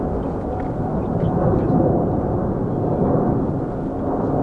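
Jet engines of a Boeing 777-300ER (GE90-115B) running loud: a steady low rumble with a faint whine held at one pitch, and a lower hum joining in after about three seconds.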